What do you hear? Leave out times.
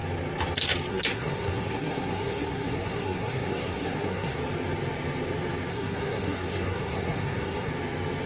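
Steady mechanical hum of a running kitchen appliance.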